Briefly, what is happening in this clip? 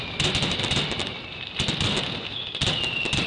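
Night mascletà fireworks: a loud, dense and unbroken barrage of firecracker bangs.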